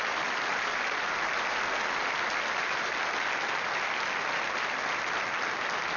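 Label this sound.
audience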